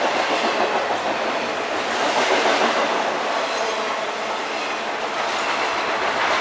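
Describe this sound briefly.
Intermodal freight train passing close by, carrying double-stack containers and highway trailers on flatcars: a steady rolling rumble with wheels clicking over the rail joints.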